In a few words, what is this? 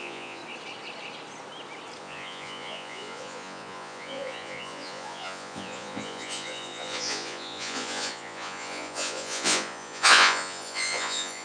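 rooster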